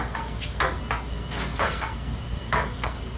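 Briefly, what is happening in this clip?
Table tennis rally: a ping pong ball clicking off the paddles and bouncing on the table.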